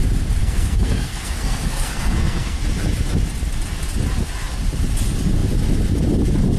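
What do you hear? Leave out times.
Rumble of a freight train's open gondola wagons rolling past on the rails.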